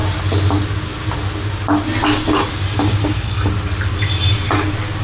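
Wooden spatula stirring a thick tomato-onion paste in melted butter in a ceramic-coated pan: faint scraping with a few soft knocks against the pan, over a light sizzle.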